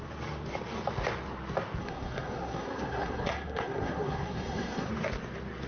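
Plastic retaining clips of an Asus V551L laptop's bottom case snapping loose as a plastic pry tool is worked along the seam, with light scraping in between. Five sharp clicks: three in the first two seconds, the second of them the loudest, and two more close together past the middle.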